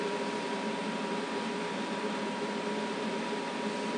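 Steady background hum and hiss with a constant high tone running through it, unchanging throughout; no sound from the dog.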